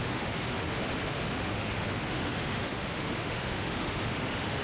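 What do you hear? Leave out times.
Steady rush of wind over a wing-mounted camera on an XtremeAir XA42 aerobatic plane in flight, with the low drone of its Lycoming 580 engine and propeller underneath.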